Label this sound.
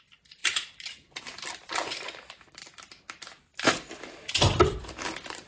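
plastic bag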